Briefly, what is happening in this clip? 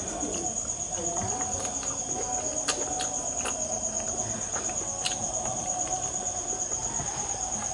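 Insects trilling steadily in the background, a constant high-pitched pulsing tone, with soft scattered clicks of fingers mixing food on a steel plate.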